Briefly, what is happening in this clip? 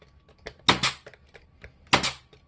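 Pneumatic 18-gauge stapler driving 1.5-inch staples into wooden hive frames, about two dozen sharp shots.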